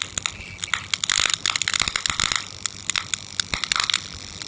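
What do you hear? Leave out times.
Failing electric light flickering: irregular crackling, sputtering bursts of electrical buzz. They come in dense clusters separated by quieter stretches.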